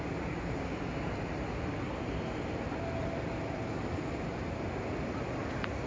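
Steady ambient noise of a large railway station concourse: an even rumble and hiss with no distinct events, apart from a faint brief tone about halfway through and a small click near the end.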